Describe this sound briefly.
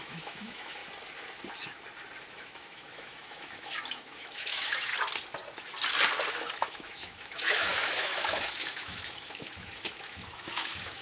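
Wet rice being rinsed and poured between aluminium bowls, with irregular bursts of splashing and trickling water.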